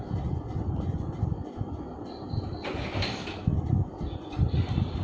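Plastic packaging and a paper shopping bag being handled, with rustling and crinkling and uneven low thumps.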